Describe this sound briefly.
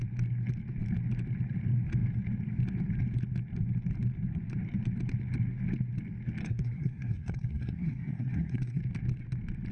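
Mountain bike ridden over a bumpy dirt and grass track, heard through an action camera: a steady low rush of wind on the microphone and tyre rumble, with scattered sharp knocks and rattles from the bike and camera mount going over bumps.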